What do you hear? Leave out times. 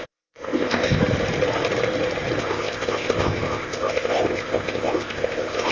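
Thick tomato purée bubbling in a heavy-bottomed pot over a high flame while a wooden spatula stirs it, with small ticks and a steady hum underneath.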